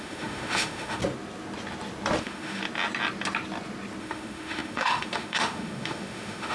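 Parts of a disassembled laser toner cartridge being handled: scattered plastic clicks and knocks, the two loudest about four and a half seconds in, over a faint steady hum.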